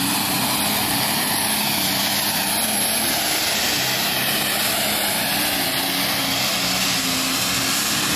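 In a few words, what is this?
tractor engine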